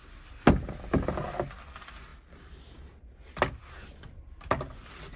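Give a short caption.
Scattered knocks, clicks and rustling scrapes.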